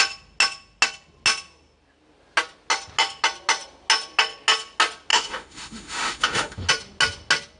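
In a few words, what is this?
hammer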